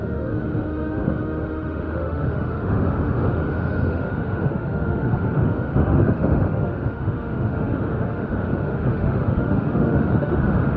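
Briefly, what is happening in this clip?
Honda CG 150 Fan motorcycle's single-cylinder four-stroke engine running steadily at cruising speed, mixed with wind rush on the microphone.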